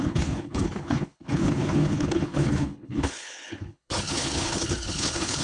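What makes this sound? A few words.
reciprocating saw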